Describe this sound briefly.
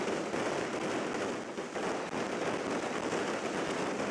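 Firecrackers and fireworks going off in a dense, unbroken crackle that never lets up, with no gaps between the reports.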